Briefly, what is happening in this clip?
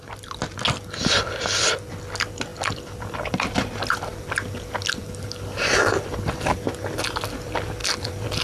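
Close-miked chewing of Maggi instant noodles, interspersed with crisp crunching bites of raw green chilli: a dense run of wet mouth clicks and bites.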